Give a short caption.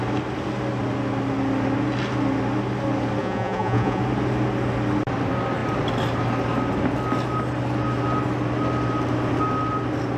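Reversing alarm of a heavy machine on a construction site, beeping at a steady even pace over a running diesel engine.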